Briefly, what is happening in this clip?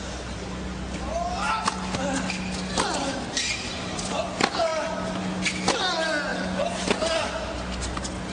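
Tennis rally on a hard court.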